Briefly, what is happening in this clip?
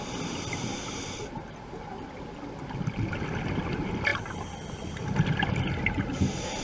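Scuba diver breathing through a regulator underwater.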